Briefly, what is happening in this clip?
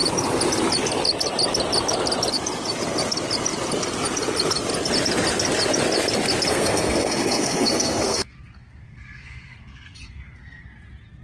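Water gushing hard out of a pump's discharge pipe into a pool and splashing as a man dunks his head under the stream, with a fast, regular high-pitched pulsing over the rush.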